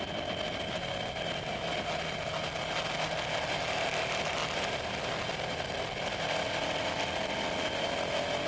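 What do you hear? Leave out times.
KTM Super Duke R's V-twin engine running steadily at cruising speed, heard from the rider's position over a rush of wind and road noise.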